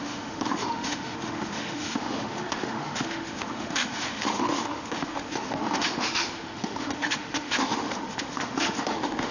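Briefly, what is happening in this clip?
Tennis rally on a clay court.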